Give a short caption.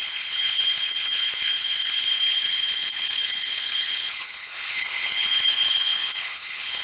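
Metal-cutting band saw blade cutting through a mild steel plate.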